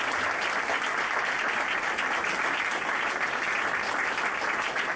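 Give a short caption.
Audience of diners applauding steadily, a dense patter of many hands clapping.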